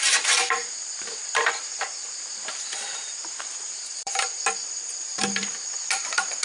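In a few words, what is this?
hand saw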